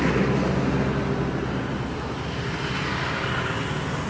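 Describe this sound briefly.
A motor vehicle passing by.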